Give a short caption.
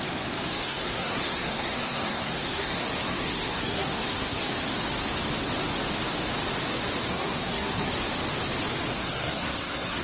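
Water jetting from the edges of a reservoir dam's steel spillway gate and pouring down the concrete face, a loud, steady rush with a hiss of spray. These are the gate's normal daily leak points, not cracks in the dam.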